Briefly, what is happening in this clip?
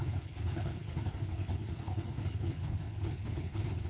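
An engine running steadily with a low, rough rumble.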